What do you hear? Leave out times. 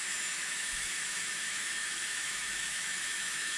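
Dyson Airwrap running steadily: a constant hiss of hot air with a thin high whine, blowing through a section of hair wrapped around its barrel.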